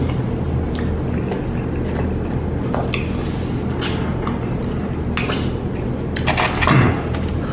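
Close-miked eating sounds of a man working through chicken wings: scattered wet mouth clicks and smacks as he chews and licks sauce from his fingers, with a louder wet mouth sound about six and a half seconds in. A steady low hum runs underneath.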